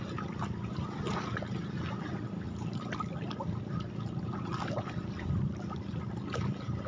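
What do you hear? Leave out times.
Shallow lake water trickling, dripping and sloshing as a wet cast net is handled at the surface, with scattered small splashes and ticks.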